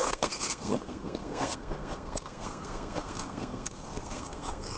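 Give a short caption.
Close, repeated crunching of thick freezer frost, scooped with a spoon and bitten and chewed, in irregular gritty crunches and short scrapes.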